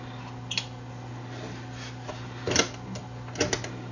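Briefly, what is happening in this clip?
Steady low mains hum from the 1948 Marconi 238 tube radio, powered up with no station coming through; the hum shows the set is alive, with no stations tuned in. Sharp clicks come through it now and then as the tuning shaft and preset push-buttons are worked.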